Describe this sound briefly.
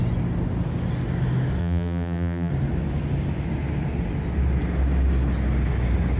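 Steady low rumble of motor traffic in outdoor ambience, with a few faint short high chirps now and then.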